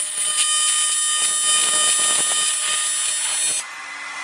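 AC TIG welding arc on cast aluminum, a steady high buzz as weld is built up over a crack with filler rod. The arc cuts out about four seconds in, then strikes again briefly at the very end.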